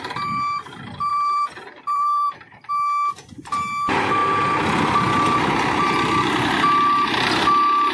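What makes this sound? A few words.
reversing alarm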